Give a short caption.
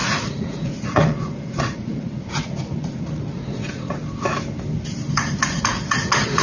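Rolling pin working a stuffed paratha dough on a wooden board.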